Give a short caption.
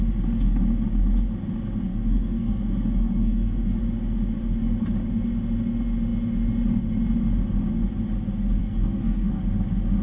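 Off-road SUV driving slowly along a gravel track: a steady low rumble of engine and tyres on the rough surface, picked up by a microphone on the vehicle's hood.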